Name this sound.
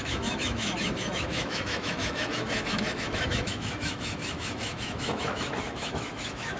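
knife sharpening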